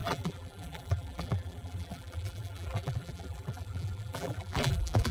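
Plastic fuse-box cover under a car's dashboard being pulled off by its tab: faint clicks and scrapes as it is worked, then a loud snap and a quick rattle of clicks about four seconds in as the clips release and the panel comes loose.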